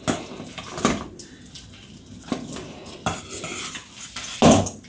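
Hand potato masher pressing boiled taro root in a stainless steel bowl: irregular metal knocks against the bowl, the loudest a little before the end.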